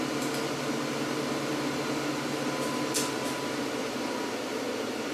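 Steady whirring hum of a DTS Core beam moving-head light's cooling fans, with one brief tick about three seconds in.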